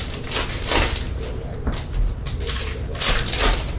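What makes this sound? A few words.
card pack wrapper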